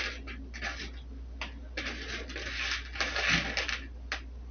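Sprinkles pinched and scattered onto a chocolate-coated pretzel rod, pattering in a few short, soft rustles onto a paper plate, with a steady low hum underneath.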